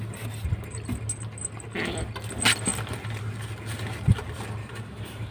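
Kittens play-fighting on a tiled floor: scattered light taps and scuffles of paws, a sharper click a little before the middle and a dull thud later. A steady low hum runs underneath.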